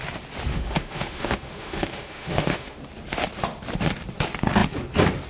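Plastic stretch wrap and bubble wrap crinkling and rustling as hands pull and pick at a taped cardboard shipping box, in irregular crackles.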